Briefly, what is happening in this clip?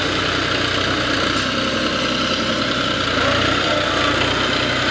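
Farm tractor's diesel engine running steadily under load as it pulls a plough through heavy soil.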